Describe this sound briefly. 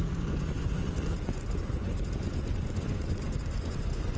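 Yamaha Majesty S scooter's single-cylinder engine running while riding, under a dense low rumble of wind on the microphone.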